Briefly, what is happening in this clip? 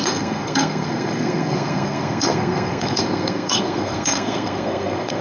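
Wire spider skimmer clinking and scraping against a steel frying pan as pieces of wheat-flour sweet are turned in hot oil: about ten irregular sharp clinks over a steady sizzle of deep-frying oil.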